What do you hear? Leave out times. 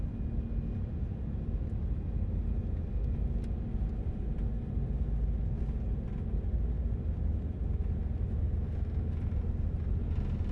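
Cabin noise of an Airbus A319 on its takeoff roll: the IAE V2500 turbofans at takeoff thrust over a steady low rumble from the runway.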